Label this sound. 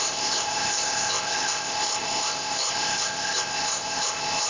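tool grinder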